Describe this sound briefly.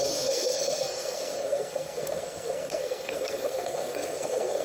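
A scuba diver breathing through a regulator underwater.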